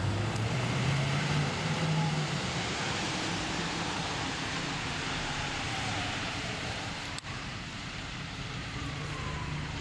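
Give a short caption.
Ambulance driving by on a wet road, its engine note rising under a hiss of tyres, while a siren wails faintly in the distance.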